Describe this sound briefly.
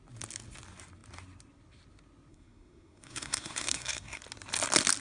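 Clear cellophane wrapper crinkling as it is handled.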